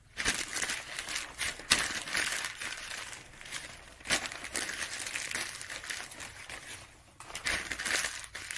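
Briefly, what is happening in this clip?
Sheets of notebook paper being crumpled into balls by hand.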